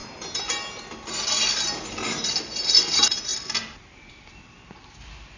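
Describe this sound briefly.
Light metallic clinks and rattles of small metal parts and thin wire being handled.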